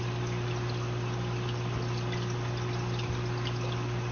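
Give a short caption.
Aquarium filter running: a steady trickle of water with an even low hum from the pump motor underneath.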